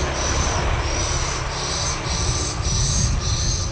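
An insect calling in a steady run of high buzzing pulses, about two a second, each with a thin high whine, over a low rumbling noise.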